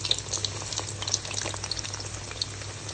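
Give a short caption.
Gujiyas deep-frying in hot oil.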